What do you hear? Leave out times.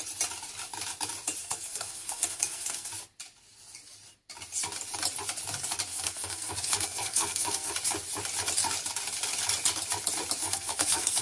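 Thick custard cream being stirred fast in a stainless steel saucepan, the utensil clicking rapidly against the pan's sides.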